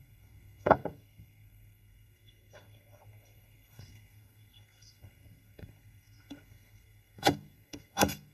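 Spine of a Fallkniven F1 knife scraped hard down a Light My Fire ferrocerium firesteel twice, about a second apart near the end, throwing sparks that light a pile of resin-rich fatwood shavings. Earlier there is a sharp knock about half a second in, then light clicks and scrapes as the knife and firesteel are handled over the wooden table.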